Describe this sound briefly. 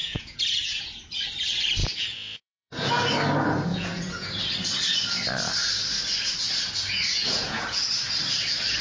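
Exhibition budgerigars chattering and squawking continuously, many quick chirps overlapping.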